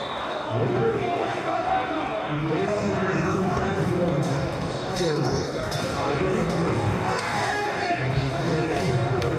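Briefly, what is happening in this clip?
A basketball bouncing repeatedly on a hardwood gym floor, under the steady talk of players and spectators, echoing in a large gymnasium.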